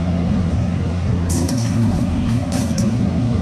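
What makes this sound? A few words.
hum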